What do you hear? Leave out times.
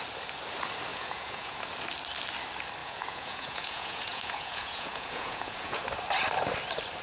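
Potato sticks deep-frying in hot oil in a small pot.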